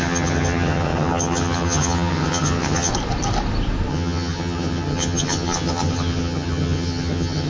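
Adjustable steel wrench tightening a nut on a battery terminal: scattered light metal-on-metal clicks and clinks in small clusters, over a steady low background rumble.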